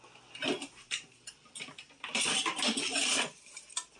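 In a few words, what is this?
spoon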